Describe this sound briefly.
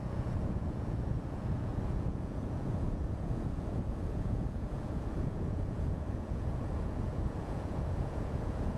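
Steady wind rush on the microphone of an action camera mounted on the front of a moving Honda Deauville 650 motorcycle, with the bike's V-twin engine running underneath at an even pace.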